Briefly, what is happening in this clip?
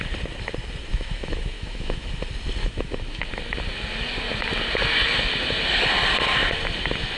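Bicycle rolling over sidewalk pavement, rattling with many sharp clicks and knocks. The rider puts the rattle down to newly fitted brakes.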